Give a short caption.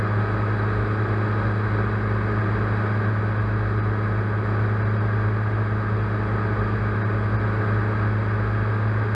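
Steady droning hum of the camera-carrying aircraft's motors and propellers, heard from the onboard camera, with an even low pitch and no change in speed.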